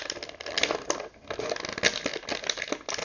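Clear plastic blister tray of an action-figure package crinkling and crackling as it is handled and a figure is worked out of it: a dense run of snaps and rustles.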